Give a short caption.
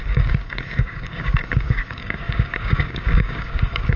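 Skis running fast through deep powder snow: a steady rush of wind and snow hiss on the microphone, broken by frequent dull low thumps.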